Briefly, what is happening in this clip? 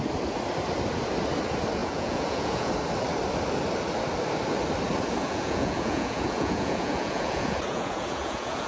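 Steady wind buffeting the microphone over the continuous wash of ocean surf on a beach.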